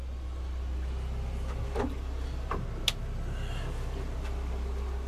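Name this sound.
engine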